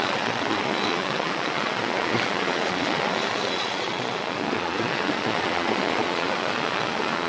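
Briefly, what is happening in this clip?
Steady, even rushing noise of waves and wind at the water's edge, with no distinct knocks or tones.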